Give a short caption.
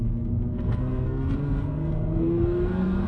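2004 VW Golf R32's 3.2-litre VR6 engine pulling under acceleration, heard from inside the cabin.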